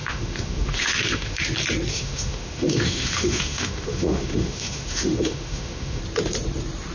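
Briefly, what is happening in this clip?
Plastic piping bag squeezed and crinkled by hand as thick pink slime base is pressed out of it: irregular sticky crackles and soft squelches.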